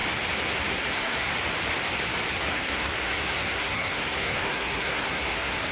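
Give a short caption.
Steady, even hiss of light rain falling.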